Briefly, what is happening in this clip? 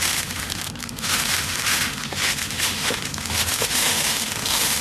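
A thin clear plastic bag crinkling and rustling without a break as hands rub and squeeze it. A low steady hum runs underneath.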